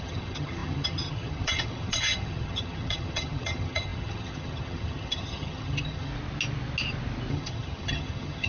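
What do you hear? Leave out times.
Metal spoons clinking and scraping against plates as two people eat, in scattered, irregular taps, over a steady low rumble.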